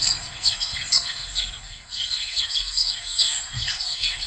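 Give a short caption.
Many small birds chirping continuously, a steady twittering chatter with an occasional higher chirp standing out.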